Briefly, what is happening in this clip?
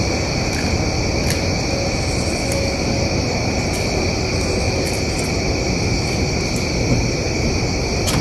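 Steady chorus of crickets trilling, with a few faint clicks and scrapes of a fillet knife working on a plastic cutting board.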